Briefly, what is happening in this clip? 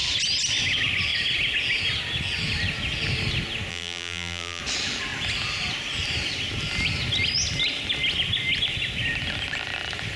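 Small birds chirping and calling, a scatter of short high notes.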